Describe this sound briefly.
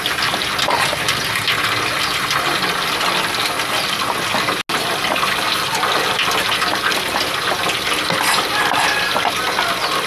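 A cleaver scraping scales off small fish on a wooden chopping board, a wet rasping broken by sharp knocks and clicks of the blade on the wood.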